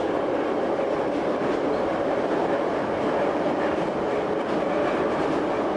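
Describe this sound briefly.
Moscow Metro 81-717/714 train running at speed, heard from inside the car by the doors.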